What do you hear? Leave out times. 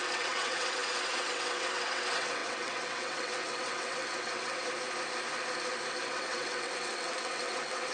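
Bridgeport milling machine running an end mill through a metal bar while the power feed moves the table at its slowest feed.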